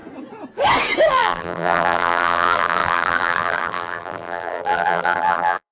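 Loud laughter and squealing voices, starting with a high falling squeal about half a second in and cutting off suddenly near the end.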